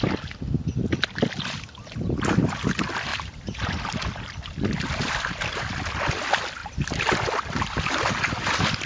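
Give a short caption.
Muddy water splashing and sloshing as bare feet and hands churn a shallow puddle, in irregular bursts.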